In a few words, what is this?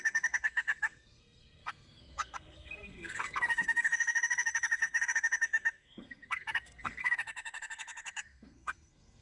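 laughingthrush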